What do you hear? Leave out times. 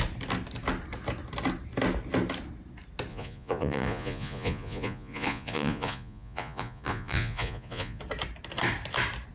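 Small screwdriver working the screws of a Dell Latitude 5440 laptop's bottom case.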